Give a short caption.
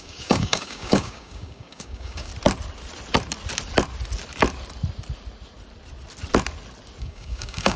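Small axe chopping into a fallen pine log: about twenty sharp blows in uneven runs with short pauses between them. The chopping is a test cut, looking for resin-soaked fatwood inside the wood.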